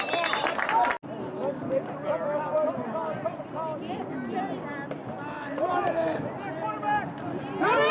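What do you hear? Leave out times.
Overlapping voices of spectators and players shouting and talking, a crowd's mixed chatter.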